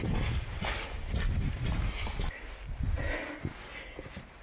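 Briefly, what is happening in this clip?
Footsteps crunching and scuffing on a stony dirt trail, irregular steps with small clicks of stones underfoot.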